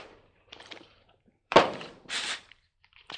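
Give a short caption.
Hand tools and metal parts being handled: a string of sharp knocks and clatters.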